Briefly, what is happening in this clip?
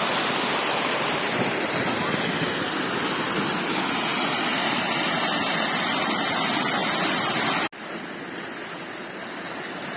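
Rushing storm water: a torrent of rainwater gushing out of an overflowing storm drain and running downhill, a steady loud rush.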